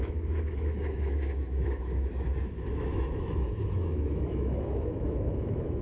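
Jet roar from Blue Angels F/A-18 Hornets flying over, a loud steady rumble with no clear rise or fall.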